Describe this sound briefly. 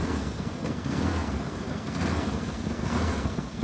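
Classic racing motorcycle engine firing in two short bursts.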